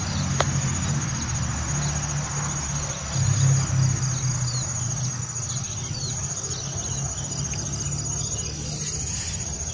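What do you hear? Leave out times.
Crickets chirping steadily, high-pitched, under a low rumble that swells and fades.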